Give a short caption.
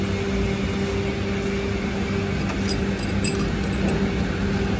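Steady mechanical hum of workshop machinery, with a constant low tone.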